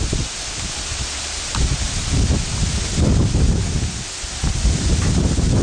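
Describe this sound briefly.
Strong wind buffeting the microphone.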